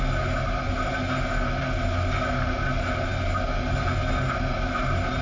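Steady din of sawmill machinery running: chain conveyors and lug transfer moving fence boards, a continuous hum at several fixed pitches with a few faint knocks of boards.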